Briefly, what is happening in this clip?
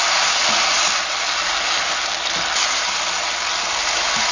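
Sliced bottle gourd sizzling in hot oil in a nonstick frying pan while being stirred with a wooden spatula, with a few light knocks.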